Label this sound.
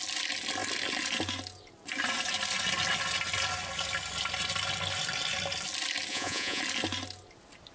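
pouring liquid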